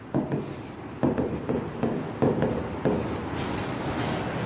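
Pen writing on the glass of an interactive smartboard: a series of short taps and scratches as each letter is stroked out.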